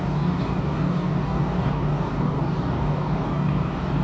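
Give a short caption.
Compressed natural gas dispenser running while a car is filled, a steady low hum with an even rushing noise under it.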